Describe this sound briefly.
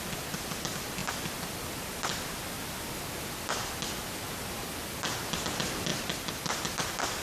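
Fireworks going off.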